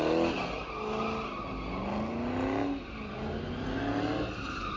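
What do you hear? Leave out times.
A car doing donuts.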